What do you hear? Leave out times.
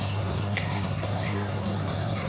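Aquarium equipment running: a steady low electric hum under continual small drips and bubbling of water in the tank.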